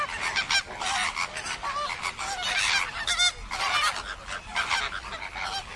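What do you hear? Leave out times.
A large flock of flamingos honking continuously, many goose-like calls overlapping.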